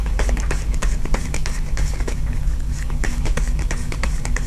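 A deck of tarot cards being shuffled by hand: a quick, irregular run of soft card slaps and clicks, several a second, over a low steady hum.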